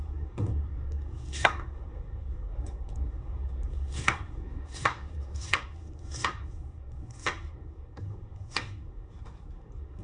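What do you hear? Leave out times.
Kitchen knife slicing peeled lotus root on a plastic cutting board. Each cut ends in a sharp tap of the blade on the board.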